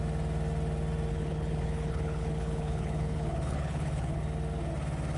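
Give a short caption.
Truck diesel engine running steadily at a constant speed, powering the loader crane's hydraulics.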